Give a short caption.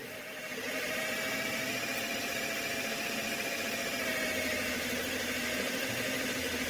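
Makita 12V cordless drill boring an 8 mm bit into very hard solid wood.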